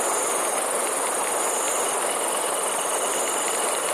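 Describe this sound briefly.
Night chorus of crickets and other insects, a steady high chirring with a pulsing, shimmering band, over a steady low hiss.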